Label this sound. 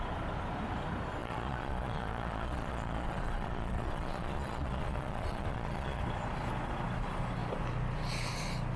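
truck engine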